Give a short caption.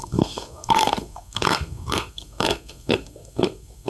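Close-miked dry crunching of hard white chalk being bitten off a lump and chewed: a quick run of sharp snaps.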